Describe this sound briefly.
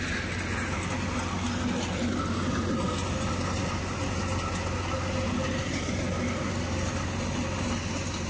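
Tractor-powered multi-crop thresher running steadily while threshing maize: a constant engine drone with even machine noise over it.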